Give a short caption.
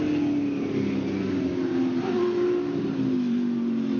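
Several muscle race cars passing one after another at racing speed, their engine notes overlapping and sliding down and up in pitch as each car goes by.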